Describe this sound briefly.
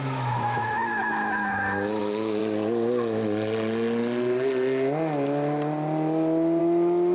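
Hill-climb race car's engine under hard acceleration, revs climbing and dropping again and again through gear changes and braking for bends.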